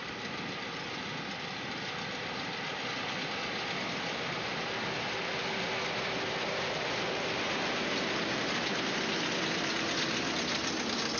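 Massey Ferguson 5711 tractors running under load as they pull round balers through the hay, engine drone mixed with the clatter of the balers, growing a little louder as they come near and fading out at the end.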